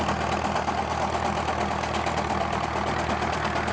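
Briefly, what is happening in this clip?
Steam traction engine running steadily under load while pulling a plow, a continuous rapid exhaust beat over hiss.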